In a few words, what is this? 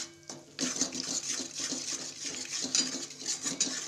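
spatula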